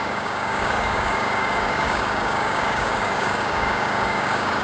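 Honda EU2000 inverter generator's single-cylinder four-stroke engine running steadily with almost no load.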